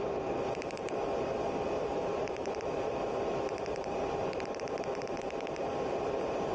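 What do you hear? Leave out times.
Camera drone's motors and propellers humming steadily with a few steady whining tones, and short clicks scattered through.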